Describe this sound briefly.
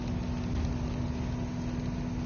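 Steady low engine and road rumble of a road vehicle, heard from inside while it drives along.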